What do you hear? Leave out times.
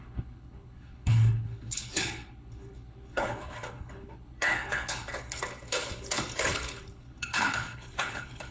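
Bowls, strainer and utensils knocking and clattering as grated potato is strained out of its cold soaking water. A few separate knocks come first.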